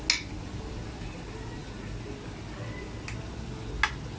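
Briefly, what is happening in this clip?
Kitchen sounds while battered cempedak fries in a pan of oil: a faint low steady background with three sharp clicks.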